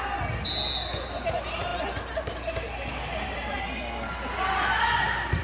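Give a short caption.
Volleyball rallies in a large gym: the ball struck and hitting the hard court in scattered sharp thuds, over continuous chatter and calls from players and spectators.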